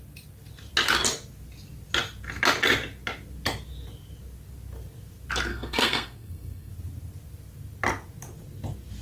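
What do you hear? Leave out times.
Plastic LEGO Duplo bricks clacking and clicking as they are picked up, set down and snapped onto a plastic baseplate.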